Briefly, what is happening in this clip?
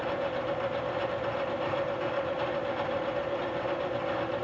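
Bridgeport vertical milling machine running steadily, its spindle turning a half-inch end mill with an even hum and a steady whine. The cutter is being raised slowly toward the aluminum block to touch off a pecking zero before facing.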